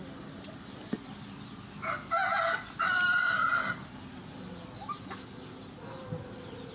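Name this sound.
rooster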